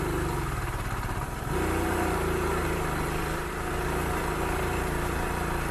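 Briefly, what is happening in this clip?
Royal Enfield Scram 411's single-cylinder engine running under load up a gravel track, its pitch rising and falling with the throttle.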